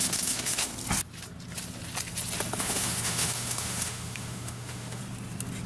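Hurried footsteps running over grass, then leaves and branches rustling and snapping as two people push into a bush and crouch, over a steady low hum. The footsteps stop abruptly about a second in, where the rustling begins.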